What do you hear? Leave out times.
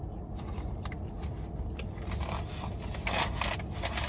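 Biting and chewing a fried chicken sandwich.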